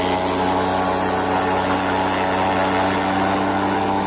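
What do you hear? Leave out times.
Massey Ferguson tractor's diesel engine running steadily under load, driving a forage chopper that shreds napier grass and blows it out of the spout. The engine pitch shifts slightly now and then over a constant chopping and blowing noise.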